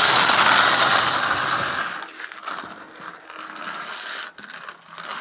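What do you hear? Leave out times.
Plastic toy tractor pushed along a concrete floor, its hard plastic wheels rattling and grinding.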